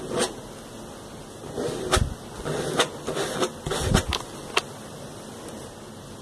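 An old plastic credit card scraped across a sock-fabric printing screen on a photo frame, pushing acrylic paint through: a run of short scrapes and sharp clicks, busiest from about two to four and a half seconds in.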